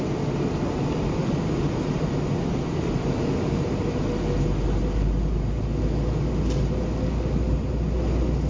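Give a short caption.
Steady cabin roar of an Airbus A320-232 in descent, engine and airflow noise heard from a window seat.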